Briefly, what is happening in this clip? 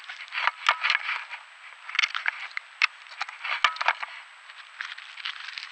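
Dry leaf litter crunching and crackling close to the microphone, in uneven bursts with several sharp snaps.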